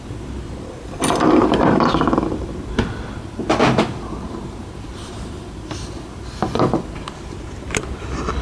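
Light handling noises of a hand moving over a plastic cutting mat: a longer rustle about a second in, shorter brushes and taps later on, and a sharp click near the end.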